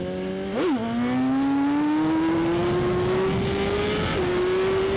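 Motorcycle engine accelerating hard through the gears. It gives a quick rev and drop about a second in, then a long steady climb in pitch that falls sharply at an upshift near the end.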